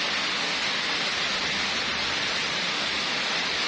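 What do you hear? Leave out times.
Steady, even hiss that holds at one level throughout, with no distinct knocks, clicks or tones.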